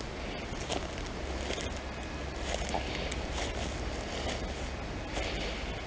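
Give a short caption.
Footsteps on a dry grass and straw path: soft, irregular crunches and ticks over a low steady rumble.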